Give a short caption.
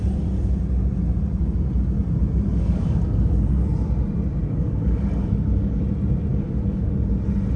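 Steady low rumble of a vehicle driving through traffic.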